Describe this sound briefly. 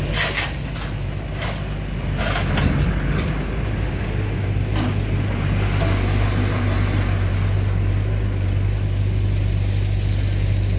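Diesel engine of a Doosan mini excavator running steadily while it loads crushed stone into a small dump truck, with sharp crashes of stone dropping into the steel truck bed a few times.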